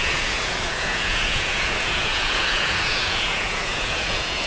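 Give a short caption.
Steady, distant roar of a Falcon 9 first stage's nine Merlin engines as the rocket climbs away.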